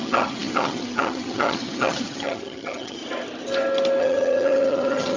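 Model steam locomotive's sound system chuffing in an even beat, about two and a half chuffs a second. About two-thirds of the way in, a loud held whistle tone starts and sounds steadily for about two seconds.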